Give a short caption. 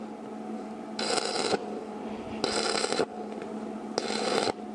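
Manual stick (arc) welding on a steel wheelbarrow frame.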